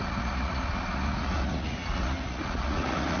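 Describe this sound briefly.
Diesel engine of a DISD wheel loader working in sand.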